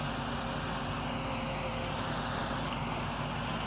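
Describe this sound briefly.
Volvo tracked excavator's diesel engine and hydraulics running steadily while its demolition grab works at burnt-out walls, with a few faint knocks from the rubble.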